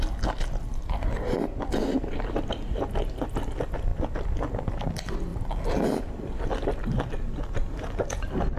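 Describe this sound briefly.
Close-miked mukbang eating: a person chewing and biting soft, sauce-soaked pieces of spicy pork, full of wet mouth clicks and smacks.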